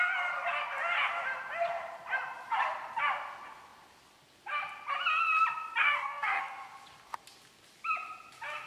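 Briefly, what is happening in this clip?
A pack of hunting hounds baying in full cry on a hare's scent trail, many voices overlapping.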